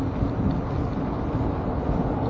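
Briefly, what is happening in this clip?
Steady rush of wind buffeting the microphone and road rumble from a moving bike.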